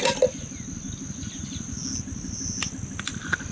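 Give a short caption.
Insect chorus in the forest: steady high-pitched calling that runs on unbroken.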